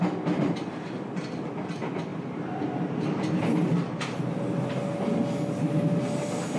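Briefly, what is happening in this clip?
JR Kyushu 303 series electric multiple unit running at speed, heard from inside its motor car MoHa 303-3: steady wheel-on-rail rolling noise with clicks over rail joints.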